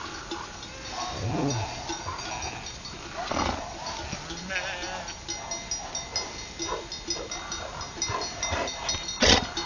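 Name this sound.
sheep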